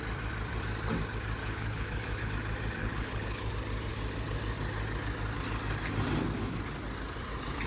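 The engine of a sewer-jetting truck runs as the truck drives slowly past. It makes a steady, low, evenly pulsing rumble.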